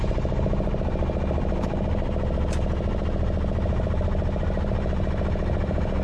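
Fishing boat's engine running steadily with a fast, even chugging.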